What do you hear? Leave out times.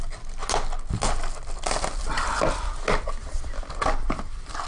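A sealed trading-card box being torn open: its plastic wrap crinkles and tears, with irregular sharp crackles and clicks from the wrapper and the cardboard.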